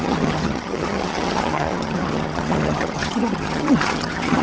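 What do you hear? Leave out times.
Sea water sloshing and splashing around a Feelfree Nomad sit-on-top kayak as it is paddled through chop, with short drips and plops from the paddle blades.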